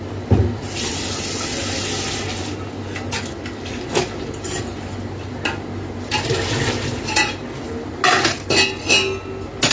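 Metal pots and utensils clinking and knocking now and then, with a cluster of clinks near the end. A hiss lasting about two seconds comes in about half a second in.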